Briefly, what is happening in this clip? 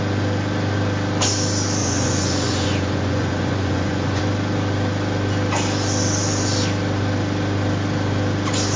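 Vacuum RF roller body-contouring machine running with a steady hum from its vacuum pump.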